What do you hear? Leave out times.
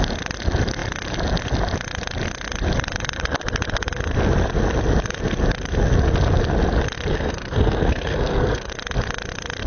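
Seatpost-mounted camera rattling hard in its mount on a road bike descending fast, a dense run of rapid rattles over a steady rush of road and wind noise.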